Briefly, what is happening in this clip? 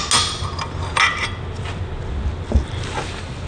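Metal tools and small engine parts clinking and knocking against each other and the steel workbench during engine teardown: scattered light clicks and knocks.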